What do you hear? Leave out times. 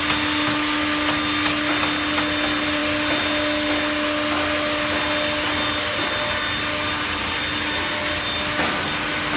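Multi-spindle CNC mortising machine running with a loud, steady hum on one held pitch.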